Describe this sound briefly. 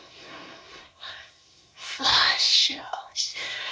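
A woman's breathy vocal sounds: soft whispering and breathing.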